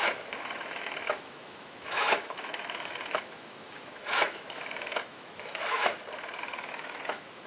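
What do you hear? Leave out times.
Red rotary-dial desk telephone being dialed: ten digits, each dial turn ending in a sharp click as it spins back, over a steady line hiss.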